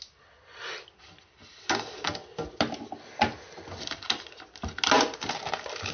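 Plastic shrink-wrap being picked at and torn off a metal card tin: irregular crackling and crinkling clicks starting about two seconds in, with the sharpest tear about five seconds in.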